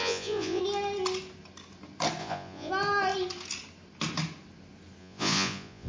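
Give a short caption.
Hard plastic toy tools being handled, giving several sharp clicks and knocks.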